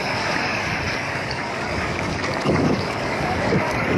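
Wind buffeting the microphone over the wash of shallow sea water around the camera, with a short louder rush about three quarters of the way through.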